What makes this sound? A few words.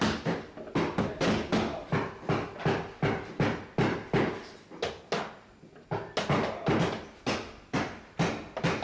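hammer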